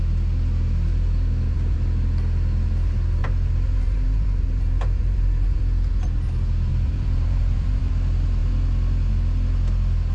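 Volkswagen Type 2 bus's air-cooled flat-four engine idling steadily, heard from inside the cab, with a couple of light clicks about three and five seconds in.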